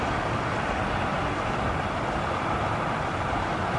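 Steady road and wind noise of a vehicle driving along a highway.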